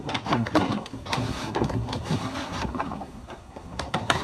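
The plastic front piece of an Electrolux Epic 6500 canister vacuum slid back and forth on its slides: irregular plastic clicks, knocks and scraping as the parts move and seat.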